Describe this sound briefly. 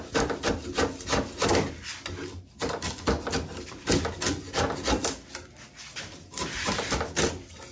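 Sharp vintage drawknife pulled through wood, shaving it off in quick repeated scraping strokes, with short pauses between runs of strokes.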